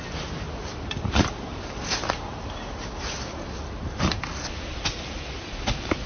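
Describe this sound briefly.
A shovel striking and scraping into root-filled forest soil.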